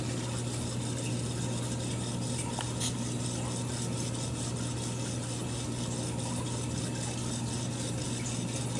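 Quarantine aquarium equipment running: a steady low hum with an even hiss of moving water and air from the tank's pumps and filters, and a faint click about two and a half seconds in.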